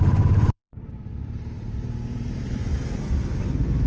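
Motorcycle engine running, cut off abruptly under a second in. After a brief silence, a motorcycle engine comes in quietly and grows steadily louder.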